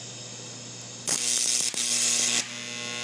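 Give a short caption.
TIG welding arc on a Miller TIG welder: a steady hiss.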